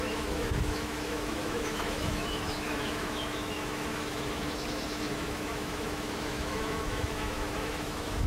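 Bees buzzing in a steady, even hum.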